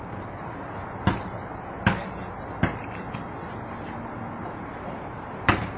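Four sharp bangs at uneven intervals, over a steady low background hiss; the last comes near the end after a gap of almost three seconds.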